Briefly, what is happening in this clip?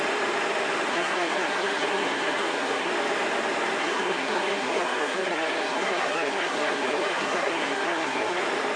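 Engine lathe running, its spindle turning the part while a turning tool takes a light finishing cut across the face, made dry without cutting oil. A steady mechanical hum.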